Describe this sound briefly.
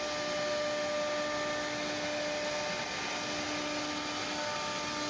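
ATC wood CNC router with a 1325 bed cutting a wood sheet: its spindle runs with a steady whine over the rushing noise of the dust extraction at the cutting head.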